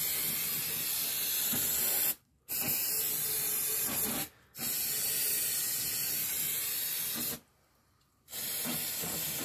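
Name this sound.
aerosol spray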